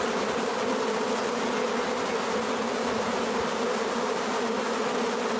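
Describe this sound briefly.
Steady hum of a mass of honey bees flying around opened hives. The colony is stirred up by having its frames handled and shaken out.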